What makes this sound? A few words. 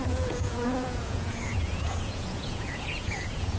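insect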